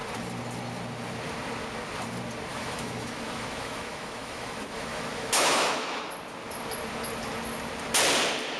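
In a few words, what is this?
pistol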